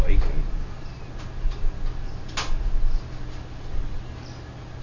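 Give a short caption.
A few sharp knocks from the sheet-metal body of a 1962 Willys wagon as it is shifted by hand.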